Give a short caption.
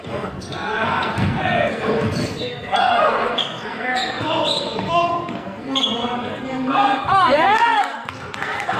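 Basketball bouncing on a wooden gym floor during a game, with players' shouts and calls echoing around the hall.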